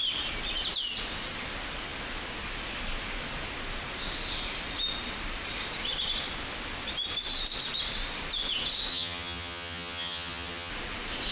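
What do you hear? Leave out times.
Small birds chirping and twittering throughout, many short high calls overlapping over a faint background hiss.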